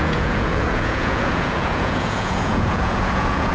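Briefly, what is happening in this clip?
Wind rushing over the handlebar microphone and tyre rumble from riding SUPER73 RX electric bikes, with the thin whine of their electric hub motors rising slowly in pitch as they pick up speed.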